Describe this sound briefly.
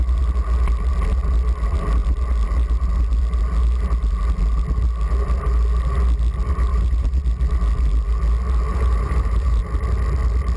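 Wind buffeting on a handlebar-mounted action camera's microphone as a road bike rides along: a loud, steady low rumble.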